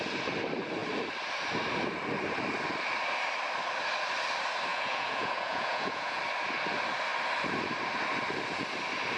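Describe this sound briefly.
Airbus A321neo's Pratt & Whitney geared turbofan engines running with a steady high whine, over a low rumble.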